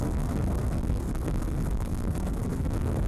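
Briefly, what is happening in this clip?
Loud, steady wind buffeting on the microphone from a Kawasaki KLR650 motorcycle riding at freeway speed, with the bike's engine running underneath.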